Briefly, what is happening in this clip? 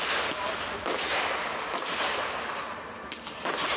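Fireworks going off.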